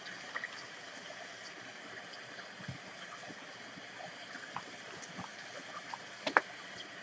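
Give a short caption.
Tarot cards being shuffled between the hands and laid on a table: faint slides and soft taps.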